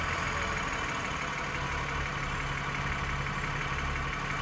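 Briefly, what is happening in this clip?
Transbus Trident double-decker bus's diesel engine running steadily, heard from inside the passenger saloon.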